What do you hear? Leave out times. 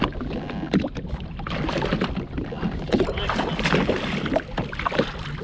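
Water slapping and splashing against the hull of a jetski drifting at sea, with wind buffeting the microphone and many short knocks scattered throughout.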